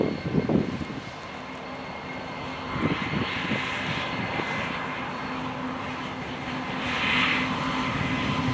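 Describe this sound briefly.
BNSF freight train's diesel locomotives approaching with a steady engine drone.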